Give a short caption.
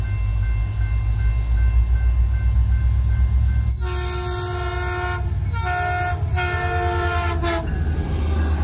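Metrolink diesel locomotive sounding its horn for a grade crossing as it approaches: a long blast, a short one.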